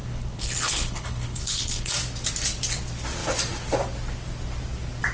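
Plastic wrapper being peeled off a Nudestix lip pencil by hand: crinkling rustles in a few bursts, loudest in the first half, then a short click near the end.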